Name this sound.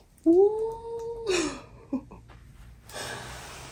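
woman's voice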